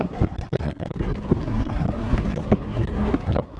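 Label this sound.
wind noise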